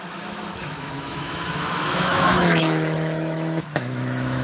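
Rally car coming through at speed on a wet tarmac stage: a rush of tyre and spray noise builds to a peak about halfway, and the engine note drops as the car goes by. A sharp click comes near the end, then a rally car's engine holds a steady note.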